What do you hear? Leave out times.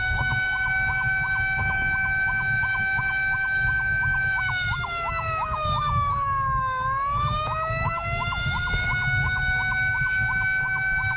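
Emergency vehicle sirens on a fire response. One siren wails.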